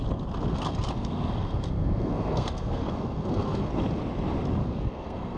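Wind buffeting the microphone of a helmet-mounted camera on a downhill mountain bike rolling fast over a dirt and gravel trail, with tyre noise and a few sharp clicks and rattles from the bike over bumps, around a second in and again a little later.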